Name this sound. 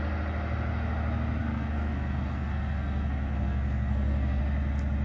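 truck engine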